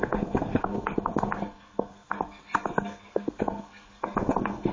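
Stylus tapping and clicking against a tablet screen while numbers are handwritten, an irregular run of small ticks, the sharpest about at the start, over a faint steady hum.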